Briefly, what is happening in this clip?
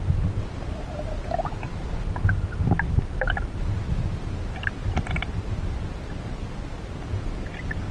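Underwater ambience picked up through a GoPro's waterproof housing: a steady muffled low rumble with scattered small clicks and short squeaks.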